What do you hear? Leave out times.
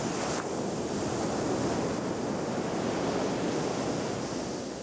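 Pacific Ocean surf breaking on a sandy beach.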